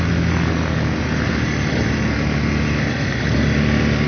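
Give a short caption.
Engine of an off-road ATV running steadily under way on a dirt trail.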